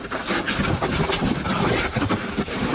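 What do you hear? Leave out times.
Cardboard shipping box opened by hand without cutting.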